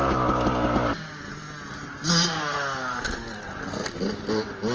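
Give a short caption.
Dirt bike engine revving hard and climbing in pitch through several gear changes, close to the microphone.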